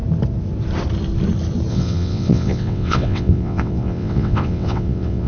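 A cast from a baitcasting reel: line hisses off the spinning spool for about a second, a few sharp knocks follow, then the reel is wound in. A steady low hum runs underneath.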